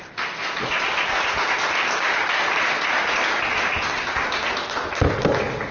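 Audience applauding at the end of a talk, building up in the first second and dying away about five seconds in, with a thump near the end.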